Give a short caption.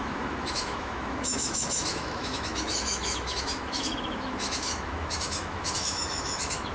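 Great tit fledglings begging for food.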